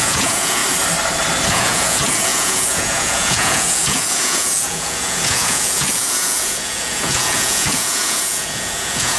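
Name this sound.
steam locomotive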